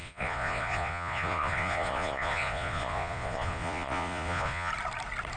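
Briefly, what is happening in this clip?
Underwater sound of a sea-urchin harvesting ROV over the seabed.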